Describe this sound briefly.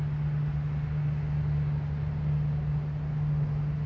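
New Holland combine harvester running steadily while harvesting wheat: a constant low drone with one unchanging hum.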